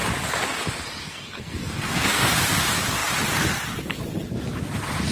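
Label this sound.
wind and skiing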